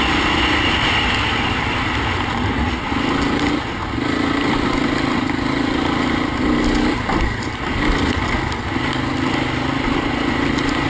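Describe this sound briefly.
Honda ATC250ES Big Red three-wheeler's single-cylinder four-stroke engine running under way, its note dropping and rising a few times with throttle and gear changes.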